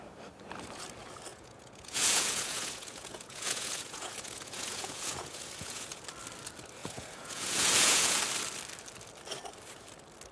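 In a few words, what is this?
foil blanket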